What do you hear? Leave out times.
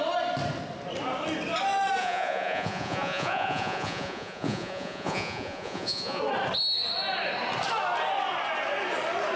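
Basketball bouncing on a wooden gym court, with sharp knocks throughout, among players' and spectators' voices calling out, all echoing in a large hall.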